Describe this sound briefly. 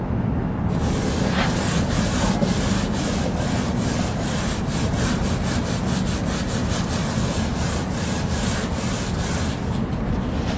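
Hand sanding with 800-grit sandpaper on a pad across a shellac-finished rosewood veneer, to level the finish.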